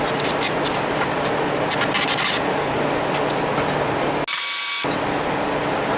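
A few light metallic clicks and taps, clustered about one and a half seconds in, as a dial thermometer is fitted and tightened through the front wall of a painted sheet-steel smoker box, over a steady background hum.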